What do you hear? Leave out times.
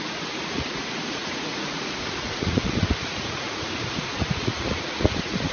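Darbat waterfall rushing steadily as water pours over the cliff lip right below.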